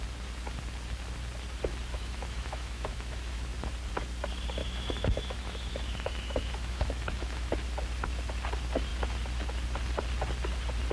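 Surface noise of an old optical film soundtrack: a steady low hum with scattered, irregular clicks and crackles, the loudest about halfway through.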